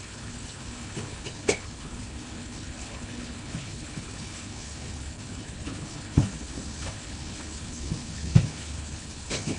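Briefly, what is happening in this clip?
Carp tail pieces sizzling steadily as they brown in hot oil in a wok.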